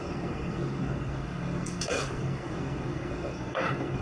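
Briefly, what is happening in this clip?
Wooden chopping board and knife knocking against a plate as diced watermelon rind is pushed off the board onto it.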